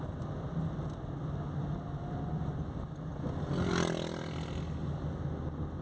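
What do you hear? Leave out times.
Steady engine and tyre noise heard from inside a moving car.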